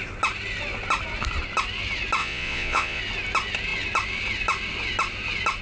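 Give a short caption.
Battery-powered jumping toy dog running after its repair.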